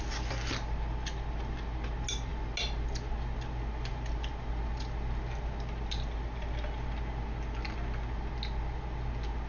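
A fork clicking and scraping against a takeout food container while eating, a scatter of sharp clicks with the strongest a little under two and a half seconds in.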